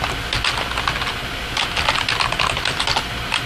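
Keystrokes on a computer keyboard typing a web address: a few separate key presses, then a quick run of about a dozen keystrokes starting about one and a half seconds in, and one last key near the end.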